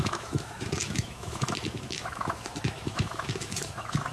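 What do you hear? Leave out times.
Wild turkey toms scuffling: irregular thumps and flaps of wings and bodies, spaced unevenly.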